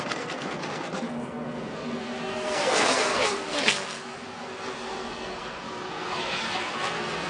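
NASCAR stock cars' V8 engines running at race speed, with cars passing close and dropping in pitch as they go by: a loud pass of several cars about two and a half seconds in, and another near the end.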